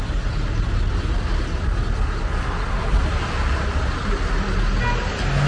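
Steady street-traffic rumble from passing vehicles, low and continuous, with a couple of brief high chirps near the end.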